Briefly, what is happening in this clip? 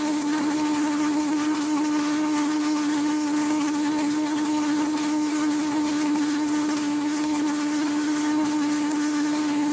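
Small propane-fuelled valveless pressure jet (a type of pulsejet) running steadily at full heat. It makes a loud, unbroken drone on one steady pitch with a rushing hiss over it.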